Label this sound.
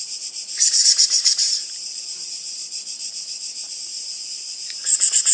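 cicada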